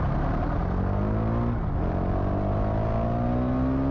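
KTM Duke 390's single-cylinder engine accelerating hard, its pitch climbing steadily. An upshift about two seconds in drops the pitch briefly before it climbs again.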